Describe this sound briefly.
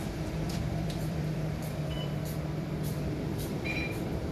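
Scania K230UB city bus heard from inside the passenger cabin: its five-cylinder diesel engine runs with a steady low hum as the bus drives, over scattered fittings rattling.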